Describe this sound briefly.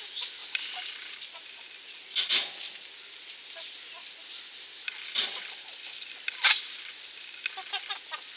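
A flock of chickens foraging in grass, clucking softly now and then, with a few sharp clicks standing out above them. A steady high-pitched tone runs underneath.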